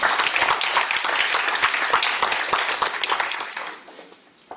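Audience applauding, the clapping dying away about four seconds in, with one stray clap near the end.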